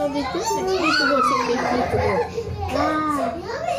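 A toddler's voice vocalizing without clear words: a run of high calls and babble that slide up and down in pitch.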